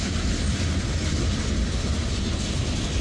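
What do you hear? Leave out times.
Freight train cars, mostly tank cars, rolling past close by: a steady, loud rumble of steel wheels on the rails with clacks of the wheels over the track.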